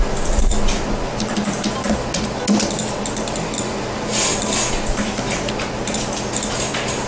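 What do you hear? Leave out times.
Computer keyboard keystrokes and clicks, scattered and irregular.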